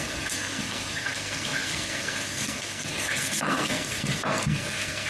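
Pieces of oxtail frying in a pan, a steady sizzle, with a few knife knocks on a wooden cutting board as a leek and an onion are cut.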